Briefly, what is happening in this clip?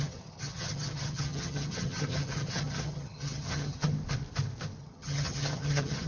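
Dried amaranth seed heads rubbed by hand back and forth over a wire-mesh screen in a wooden frame, a repeated rough scraping and rustling as the seeds are threshed out.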